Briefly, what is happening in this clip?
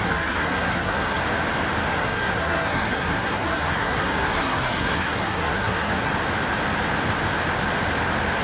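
JR East 701-series electric train pulling away from the platform with a steady running hum.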